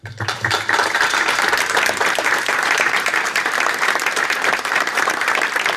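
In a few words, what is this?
applause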